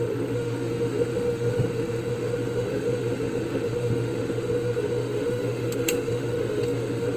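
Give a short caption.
Steady low mechanical hum or whir, unchanging throughout.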